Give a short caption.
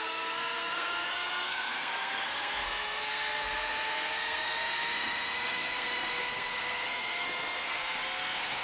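MEEC Tools electric chainsaw's universal series-wound motor, rated 230 V, running overvolted as its supply is raised from about 90 V to over 440 V. Its whine climbs steadily in pitch and grows a little louder as the motor speeds up.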